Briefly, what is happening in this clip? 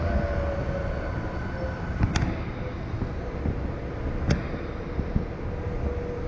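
Metro train running through a tunnel, heard from on board.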